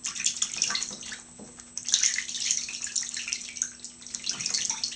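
Ducklings paddling and dabbling in shallow bathtub water: irregular small splashes and sloshing, busier in the second half.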